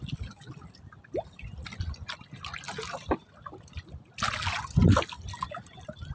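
Water dripping and trickling off a wet fishing net as it is hauled by hand into a bamboo outrigger boat, with scattered small ticks. A dull thump about five seconds in is the loudest sound.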